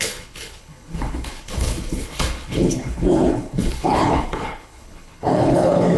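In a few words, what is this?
dog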